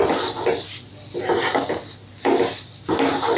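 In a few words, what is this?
spatula stirring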